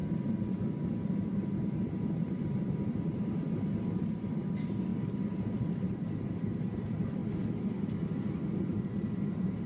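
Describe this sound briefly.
Boeing 737 turbofan engines spooling up to takeoff thrust, heard from inside the cabin over the wing.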